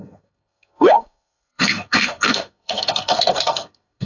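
A short rising whistle-like glide about a second in. It is followed by rustling, knocking and a dense run of rapid clicks as a plastic toy strawberry and a squishy stress-ball strawberry are picked up and handled.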